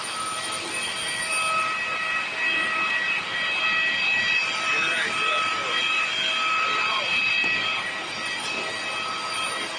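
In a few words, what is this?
jet aircraft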